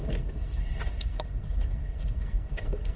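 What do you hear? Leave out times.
Socket wrench backing out a seat belt anchor bolt that is stuck with threadlocker: a run of irregular clicks and brief squeaks as the bolt turns out, over a steady low hum.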